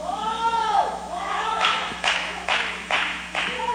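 A very faint, wavering vocal sound close to a microphone, like a quiet hum or moan, in the first second. After it come about five short, soft breaths.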